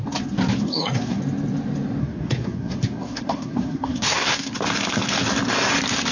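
Paper packing bags rustling and crinkling as they are handled and pulled from a cardboard shipping box, loudest in bouts from about three and a half seconds in, over a low steady hum.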